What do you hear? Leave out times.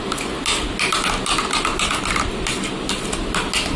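Metal spoon stirring a thick mayonnaise-and-ketchup dressing in a plastic bowl, clicking and scraping against the bowl.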